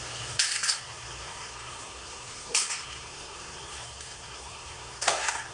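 Plastic toys clattering on a tiled floor as a child handles them: three short clatters, about a second in, near three seconds and past five seconds, over a faint steady hum.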